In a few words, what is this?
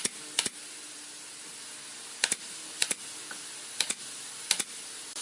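nail gun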